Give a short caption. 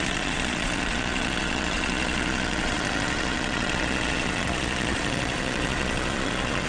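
Thermo King SB reefer unit running steadily: its diesel engine, fans and freshly replaced drive belts turning, a loud even drone with a low hum and a fan rush over it.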